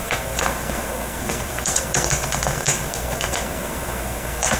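Computer keyboard typing: scattered single key presses with a quick run of them about two seconds in, over a faint steady low hum.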